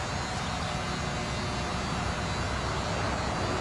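Steady low rumble and hiss of background noise, with no distinct event.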